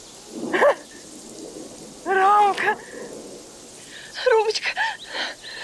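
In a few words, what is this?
woman laughing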